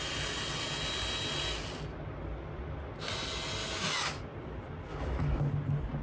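Cordless electric screwdriver running twice as it drives screws into a 2.5-inch SSD's mounting bracket: a steady whir of about two and a half seconds, then a shorter run of about a second. A few light clicks follow near the end.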